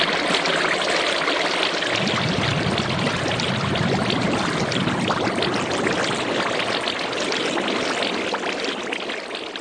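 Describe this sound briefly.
A steady rushing, hissing noise with a fine crackle, like running water.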